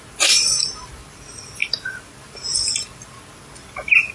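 Mostly quiet, broken by a few short, faint mouth noises and small clicks: a breathy rustle about half a second in, and a brief lip smack near the end.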